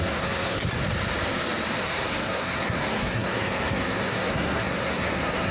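A pan of chopped greens being stirred on the stove: a steady hiss with a few dull knocks of the stirring spoon, the strongest near the end, and a short click about half a second in.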